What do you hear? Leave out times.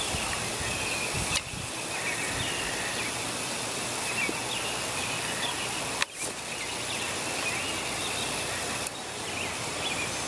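Outdoor evening ambience: a steady hiss with small high chirps coming and going, and a few brief clicks.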